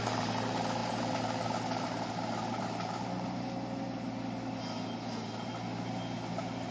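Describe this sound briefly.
Yanmar JAC-18 compact tracked tractor's 18 hp three-cylinder diesel engine idling.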